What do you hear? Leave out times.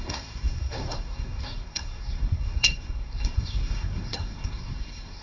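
Chopsticks and a metal spoon stirring noodles in a ceramic bowl, clinking against the rim now and then.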